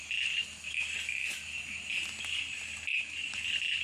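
Male Amboli bush frog (Pseudophilautus amboli) calling with its vocal sac puffed out: a run of short, high-pitched notes at uneven intervals, the loudest about three seconds in. A steady high chorus of other callers runs behind it.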